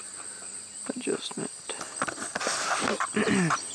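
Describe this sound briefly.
Field insects trilling in a steady high drone, with scattered rustles and clicks of handling.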